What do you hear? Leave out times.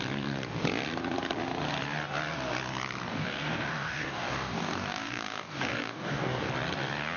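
Motocross bike engines revving up and down as the bikes race along a dirt track, with pitch rising and falling repeatedly.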